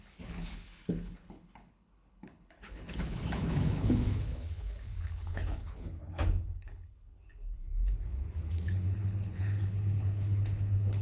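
Kone passenger lift: its sliding doors close with knocks and clicks, then the car sets off downward with a steady low hum from about seven and a half seconds in.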